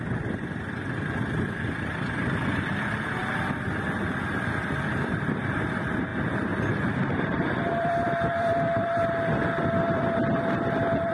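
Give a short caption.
Small dump truck's diesel engine running under load while the loaded sand bed is tipped up to dump.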